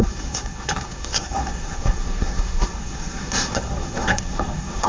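Handling noise of an action camera being moved about at a desk: faint scattered knocks, clicks and rustles, with one sharper knock just after the start.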